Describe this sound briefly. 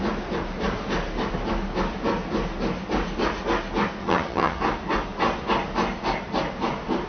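Steam locomotive working a train.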